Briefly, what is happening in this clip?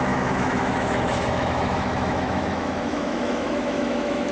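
Diesel engine of an HSM 405H forest harvester running steadily.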